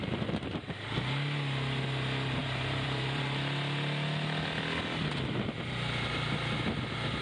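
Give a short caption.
BMW F650GS motorcycle engine running steadily while riding, its note dipping and picking up again a few times, over constant wind and road noise.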